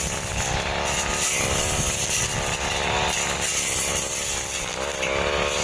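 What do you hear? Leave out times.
Backpack brush cutter's small engine running while cutting grass, its pitch rising and falling with throttle and load.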